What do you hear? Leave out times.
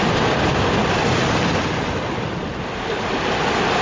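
Heavy surf breaking and washing over the boulders of a rock shoreline.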